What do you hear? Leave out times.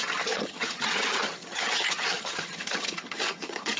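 Long latex modeling balloons being twisted and bent by hand, the rubber rubbing and squeaking against itself and the fingers in short, irregular strokes.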